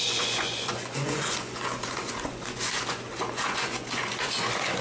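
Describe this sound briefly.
Cardboard packaging rustling and scraping as a computer mouse and its USB cable are pulled out of a cardboard insert, with many small irregular clicks and taps.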